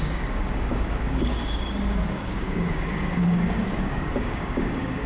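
Marker pen writing on a whiteboard: soft, scratchy strokes with a couple of brief faint squeaks.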